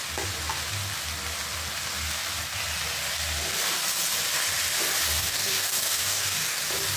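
Stir-fry of shallots, chili, tomato, tempe and anchovies sizzling in oil in a granite-coated wok, turned over with a wooden spatula that scrapes and ticks against the pan now and then. The sizzle swells a little past the middle.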